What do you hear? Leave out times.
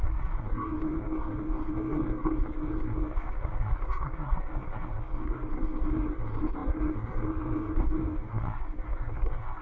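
Passenger train running along at speed with a steady rumble, while the locomotive's horn, heard from back in the train, sounds the grade-crossing signal: two long blasts, a short one and a long one.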